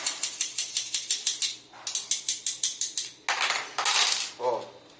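Rapid light metal-on-metal tapping, about nine taps a second, on the side of a Rossi Gallery .22 rifle's magazine tube to knock a part loose, in two runs with a short break, followed by two short, louder scraping rasps.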